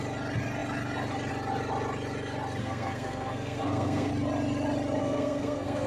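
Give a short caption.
An onboard engine running steadily at a constant speed, a continuous hum with a few faint clicks and knocks over it.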